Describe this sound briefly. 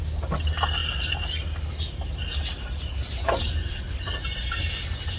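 Pigeons cooing in short groups of arched calls, with small birds chirping over a steady low hum. A few sharp clicks and knocks are scattered through.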